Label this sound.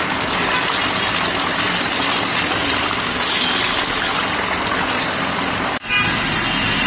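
boiling curry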